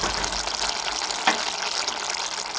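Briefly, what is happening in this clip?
Sprouted moth bean usal sizzling and bubbling in the pan just after the gas is turned off.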